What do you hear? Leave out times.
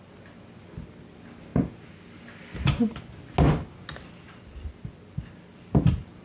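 Wooden-armed wire soap cutter and its plastic cutting box knocking and clicking as a loaf of soap is pushed along and sliced into bars. There are about half a dozen separate sharp knocks.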